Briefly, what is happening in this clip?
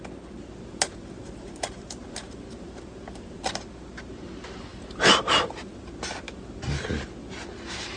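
Hobby knife cutting into the foam wing of a model jet: irregular small sharp clicks and scratches as the blade works through the foam.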